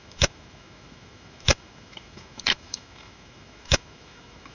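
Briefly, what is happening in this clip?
Computer mouse buttons clicking, about a dozen sharp single clicks at irregular intervals, as software is operated on screen.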